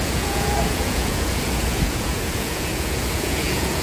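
Steady rushing noise, even across the whole range, with a low rumble beneath it and a single thump about two seconds in.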